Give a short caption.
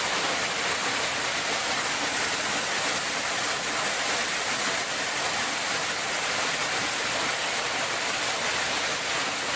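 Stream water rushing over rocks: a steady, even hiss with no break.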